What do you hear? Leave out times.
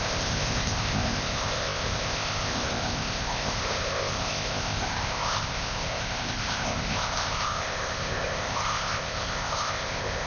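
Pressure-washer spray hitting the screens of a pool screen enclosure: a steady hiss of water with a low hum underneath.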